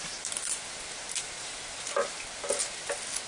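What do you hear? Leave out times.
A few light, scattered clicks and taps of objects being handled.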